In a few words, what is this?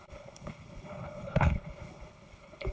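fishing reel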